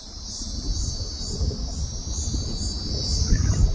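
Insects shrilling from the riverbank in a steady high-pitched chorus that swells about twice a second. Under it run uneven low rumbles and thumps, loudest about three and a half seconds in.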